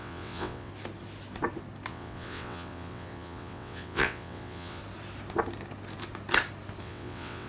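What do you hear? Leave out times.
Paper booklet handled in gloved hands: a string of crisp paper rustles and snaps as it is shifted and turned over.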